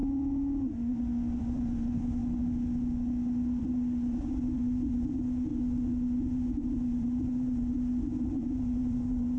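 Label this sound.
motorcycle engine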